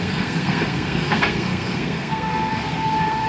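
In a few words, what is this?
train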